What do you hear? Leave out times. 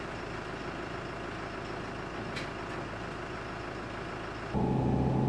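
Diesel farm tractor idling to warm up after a cold start in about eight degrees of frost, with two sharp metal knocks and lighter clicks from the loader attachments being handled.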